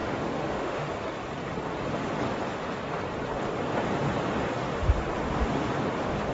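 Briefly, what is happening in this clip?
Steady water noise as a herd of elephants wades and drinks in a shallow muddy waterhole.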